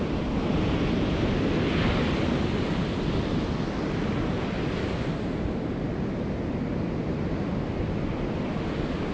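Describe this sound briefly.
Ocean surf breaking and washing up a sandy beach, a steady rushing with slight swells as waves break, mixed with low wind rumble buffeting the microphone.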